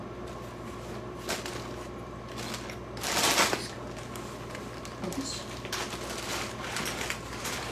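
Small handling noises: light clicks and rustling as small plastic-and-metal flashlights are worked open to fit batteries, with a louder rustle about three seconds in.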